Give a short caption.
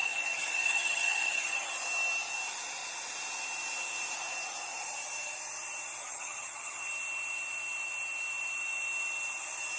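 Small handheld hair dryer running steadily, blowing air onto wet acrylic paint to push it across the canvas, with a constant high motor whine over the rush of air.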